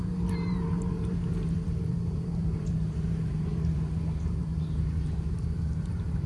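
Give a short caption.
Small lake waves lapping and trickling among shoreline rocks, over a steady low engine hum.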